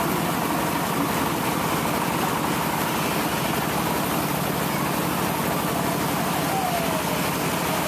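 A motor vehicle's engine running steadily as it drives through shallow floodwater on a flooded road, with a constant rushing noise.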